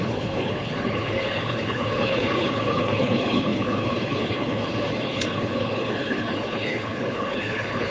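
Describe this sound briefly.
CSX intermodal freight train rolling past, a steady rumble of wheels and cars on the rails, heard from inside a car.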